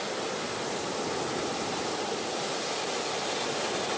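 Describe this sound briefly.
Ocean waves breaking and washing up a beach.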